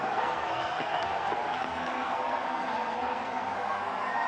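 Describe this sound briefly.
Ballpark crowd cheering and applauding, a steady din of many voices that slowly fades a little.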